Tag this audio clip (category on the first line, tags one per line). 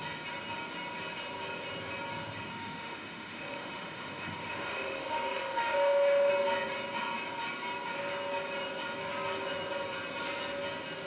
Soundscapes > Other
away
background
bells
celebratory
distant
far
Greek
Orthodox